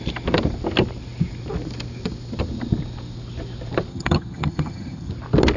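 Scattered clicks, knocks and rubbing as the trunk of a Honda Gold Wing GL1800 trike is unlatched and lifted open, with the camera resting against the painted body; a few louder knocks come near the end.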